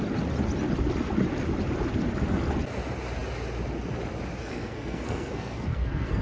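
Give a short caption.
Wind buffeting the microphone on a motorboat under way, over the rush of water along the hull.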